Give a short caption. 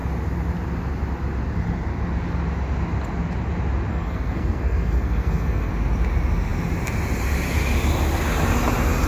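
Steady low rumble of a stopped commuter train's diesel locomotive running at the platform.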